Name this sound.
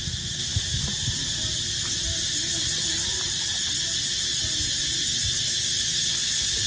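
insects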